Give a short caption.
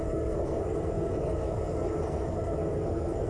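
Engine of a moving road vehicle running steadily under way.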